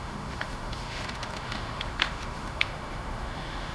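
A few faint clicks and light taps from handling a steel cylindrical square as it is turned in its fixture and a spring clamp is set back on it, the two clearest a little after two seconds in and near three seconds in.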